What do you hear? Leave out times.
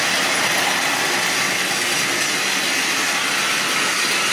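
Model railway train running along the track: the locomotive's small electric motor and the rolling stock's wheels make a steady running sound.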